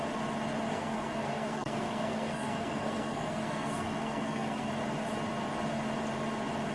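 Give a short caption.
A steady, unchanging machine-like hum.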